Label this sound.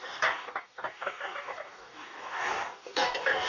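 hammer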